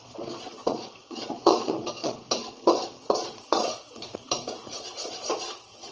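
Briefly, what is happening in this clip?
Chopped garlic sizzling in hot oil in a steel wok, with a metal utensil scraping and knocking against the pan in many irregular strokes over a steady hiss. The garlic is being sautéed until golden and fragrant.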